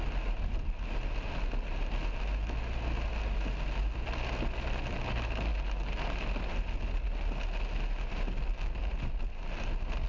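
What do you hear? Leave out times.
Heavy rain beating on a car's windscreen and roof, heard from inside the moving car, over a steady low rumble of the car on the wet road.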